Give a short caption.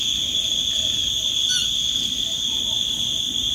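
Crickets trilling steadily at one high pitch.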